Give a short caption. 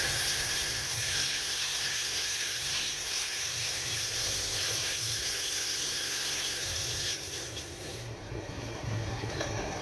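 Table saw cutting a wood-grain laminated particleboard sheet.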